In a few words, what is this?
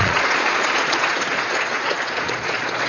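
audience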